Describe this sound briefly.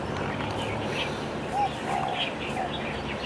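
Small birds chirping in short, repeated notes, over a steady low background noise.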